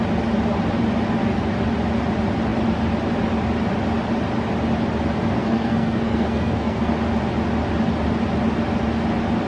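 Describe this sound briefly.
Steady machine hum with a strong low drone and fainter higher tones over a constant noise.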